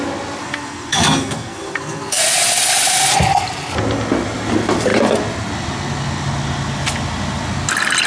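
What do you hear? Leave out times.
Kitchen coffee sounds: a few knocks and clatters.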